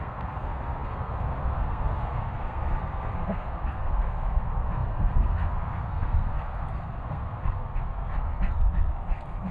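A dog rolling on its back in grass: scattered light ticks and rustles over a steady low rumble of wind on the microphone.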